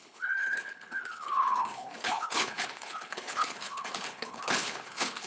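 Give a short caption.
Packing tape and brown wrapping paper being peeled and torn off a cardboard box: an irregular run of crackles and rips.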